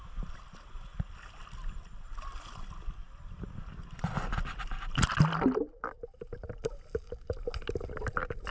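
Small waves lapping in shallow seawater with wind buffeting the microphone, and a louder burst of noise a little after halfway.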